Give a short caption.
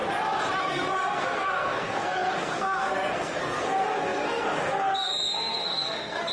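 Voices of spectators and coaches shouting and talking over each other in a gymnasium.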